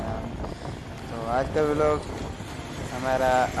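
Steady low rumble of a vehicle driving along a road, with a voice speaking in two short stretches over it.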